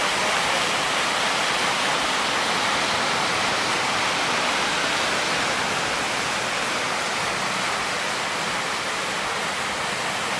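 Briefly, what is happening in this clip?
Sea surf breaking and washing along a beach, a steady, even rushing noise.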